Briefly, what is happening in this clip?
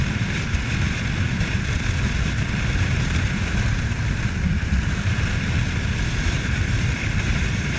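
Wind rushing over the camera microphone on a Honda CBR250R at road speed, a steady loud roar with the bike's single-cylinder engine running underneath.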